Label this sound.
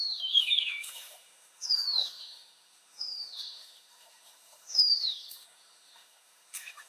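animal call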